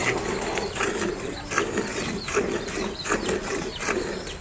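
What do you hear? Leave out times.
Chickens clucking around a coop.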